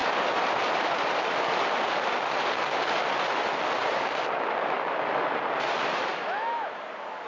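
Fireworks and firecrackers packed into a Las Fallas falla monument going off in a dense, continuous crackle, which dies away near the end, with a short whistle just before it fades.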